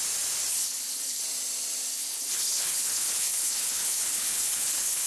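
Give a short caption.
An angle grinder running with a faint high whine as it cuts through metal stock, throwing sparks.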